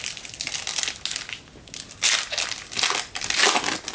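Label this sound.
card pack wrapper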